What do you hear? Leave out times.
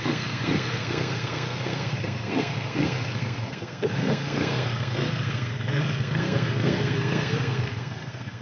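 Single-cylinder Rusi motorcycle engine, freshly swapped into a Motorstar Star-X, running on its first test, the engine speed rising and easing a few times. It runs quietly and smoothly.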